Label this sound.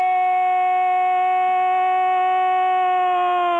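commentator's voice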